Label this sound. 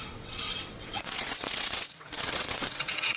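spray can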